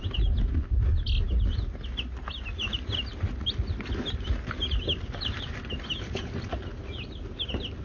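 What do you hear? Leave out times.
A brood of Wyandotte chicks peeping continuously: many short, high peeps in quick runs, with a few scattered soft taps.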